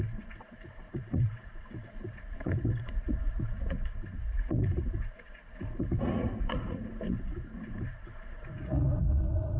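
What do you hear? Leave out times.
Underwater recording from a camera carried by a swimmer: a low rumble of moving water with irregular knocks and clicks.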